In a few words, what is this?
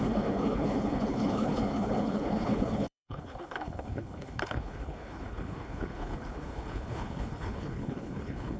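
diesel locomotive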